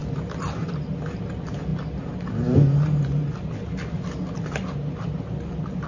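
Close-up chewing and biting of food, with scattered small crisp clicks as a cracker and salad are eaten. A short hummed "mm" about two and a half seconds in.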